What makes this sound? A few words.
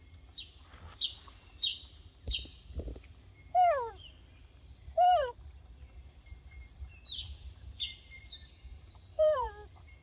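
animal call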